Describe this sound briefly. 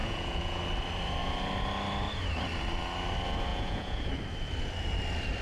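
Triumph Tiger 800's three-cylinder engine running at road speed under heavy wind rush on the rider's camera, with the engine note climbing in revs a couple of times under acceleration. A steady high whistle wavers in pitch over it.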